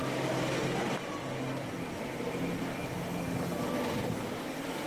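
Chair-swing carousel ride spinning: a steady mechanical rumble and rush of the running ride, with a low hum that comes and goes.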